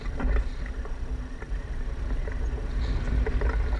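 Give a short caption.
Wind buffeting the microphone of a paraglider-mounted camera in flight: a steady low rumble.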